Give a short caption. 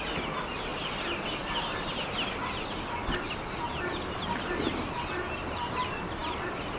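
A pen full of young poultry chicks peeping continuously, many short high falling cheeps at once.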